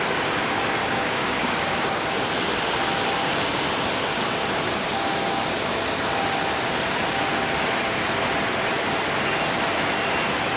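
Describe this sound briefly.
Steady rush of water pouring down a garden waterfall.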